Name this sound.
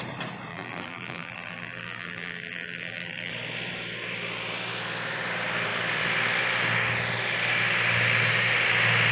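tractor engine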